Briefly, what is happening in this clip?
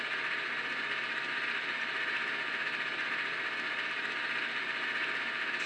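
Miniature diesel locomotive sound from the sound decoder of an N-scale VIA Rail F40PH-2D model, played through its tiny speaker: a steady, tinny engine idle with no deep bass and a few fixed whining tones. Short hisses break in now and then.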